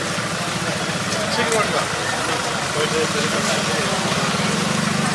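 A vehicle engine running steadily at idle, a low even hum, a little louder in the second half, with people's voices faintly in the background.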